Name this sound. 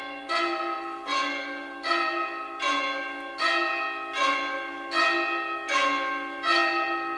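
bells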